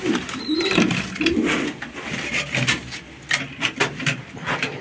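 Domestic pigeons cooing: a few low, rising-and-falling coos in the first two seconds, followed by scattered light clicks and taps.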